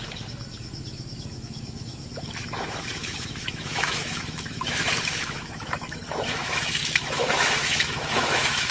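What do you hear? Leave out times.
Pond water splashing and sloshing as a person wades chest-deep and works the water with her hands.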